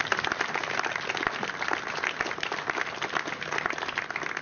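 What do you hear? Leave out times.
Audience applauding.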